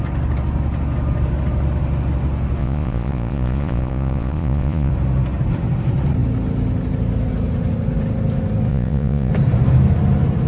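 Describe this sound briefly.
Semi truck's diesel engine and road noise heard from inside the cab, a steady low drone as the rig comes down a mountain grade.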